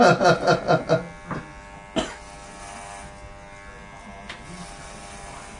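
Corded electric hair clippers buzzing steadily as they cut through a man's hair. A louder run of rapid rhythmic pulses fills the first second, and a couple of faint clicks come later.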